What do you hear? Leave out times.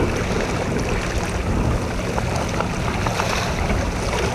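Wind buffeting the microphone over water splashing against a boat.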